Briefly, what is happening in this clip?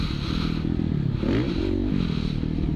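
Motocross bike engine ridden hard on a dirt track, its pitch rising and falling again and again with throttle and gear changes, over a steady low wind rumble on the helmet-mounted microphone.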